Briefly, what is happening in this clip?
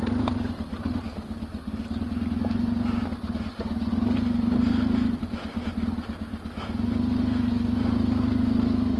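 Yamaha XTZ750 Super Ténéré parallel-twin engine running at low speed over a muddy track.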